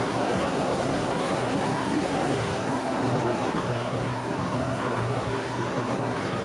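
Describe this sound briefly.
Model trains running on a layout: a steady rolling whir of small motors and wheels on track, over a steady low hum.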